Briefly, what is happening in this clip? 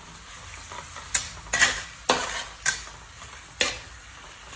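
Sliced beef and garlic sizzling in a frying pan, with a metal spatula scraping and knocking against the pan as the meat is stirred.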